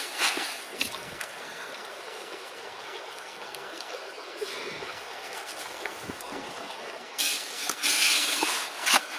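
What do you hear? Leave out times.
Stream water running steadily through a sluice box.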